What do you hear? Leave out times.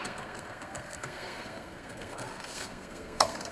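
Typing on a computer keyboard: a run of light key clicks.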